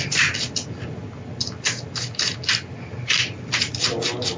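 Small screwdriver ticking and scraping against tiny screws in a diecast metal engine-model housing as they are backed out: a quiet run of irregular small metallic clicks.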